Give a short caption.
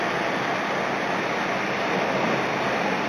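A loud, steady rush of heavy thunderstorm rain pouring down.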